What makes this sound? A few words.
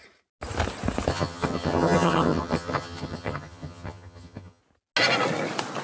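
primate calls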